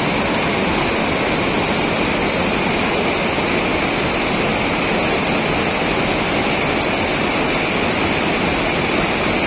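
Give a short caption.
Small waterfall and the rocky stream below it rushing, a steady, unbroken noise of falling and running water.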